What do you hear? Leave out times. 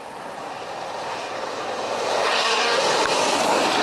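Longboard wheels rolling on asphalt, a hiss that grows steadily louder as the skaters come down the road toward the microphone.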